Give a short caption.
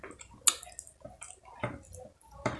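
Close-miked eating sounds: faint, irregular wet clicks and squishes of chewing, and of fingers mixing rice with curry on a plate.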